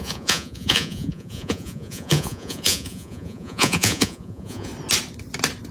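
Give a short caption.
Plastic clips of an HP Chromebook's screen bezel snapping into place one after another as the frame is pressed around the lid: about ten sharp clicks at uneven intervals, the sign that the bezel is seating.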